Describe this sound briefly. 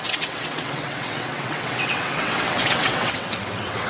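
Red-hot spring-steel sword blade plunged into a tube of quenching oil to harden it: the oil sizzles and crackles as it flares into flame.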